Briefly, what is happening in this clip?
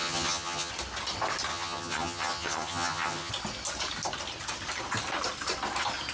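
Piglets feeding from a rubber pan of wet mash.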